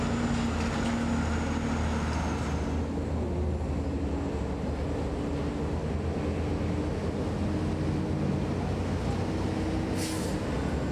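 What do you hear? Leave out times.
Heavy diesel trucks passing slowly close by with a steady low engine rumble, the last a Hino 500 tractor unit hauling a loaded tanker semi-trailer.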